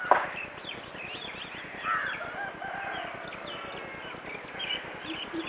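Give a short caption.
Birds calling at intervals: short runs of pulsed low calls and some higher calls.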